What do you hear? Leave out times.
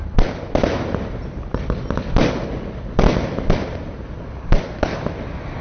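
Aerial fireworks fired from the ground, going off one after another.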